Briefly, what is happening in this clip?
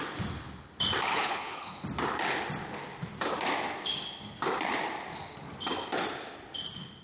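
A squash rally.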